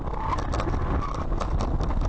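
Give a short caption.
Loud, steady low rumble of a car driving: road and wind noise, with scattered short knocks and rattles.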